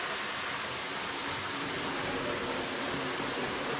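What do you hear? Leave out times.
Lionel O-gauge toy train running on track.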